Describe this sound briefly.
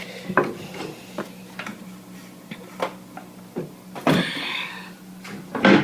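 Scattered clicks and knocks.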